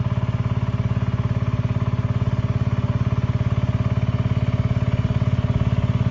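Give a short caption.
Power tiller's single-cylinder diesel engine running steadily while its rotor churns a flooded paddy field.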